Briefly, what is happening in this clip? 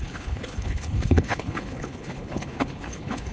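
Hooves of a harnessed driving pony and a young filly walking on a dirt track: an irregular clip-clop of sharp clicks over a low rumble.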